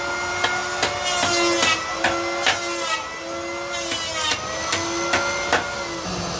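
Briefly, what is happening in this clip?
Claw hammer driving nails into a softwood frame.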